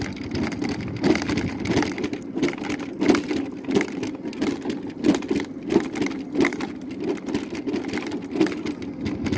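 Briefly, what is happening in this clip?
Mobility scooter rolling along a concrete sidewalk: a steady motor hum under frequent, irregular clunks and rattles as the wheels run over the slab joints and cracks.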